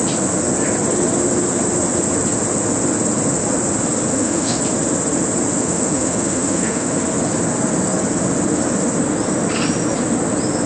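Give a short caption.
A dense chorus of singing insects: an intense, steady, high-pitched drone that doesn't let up.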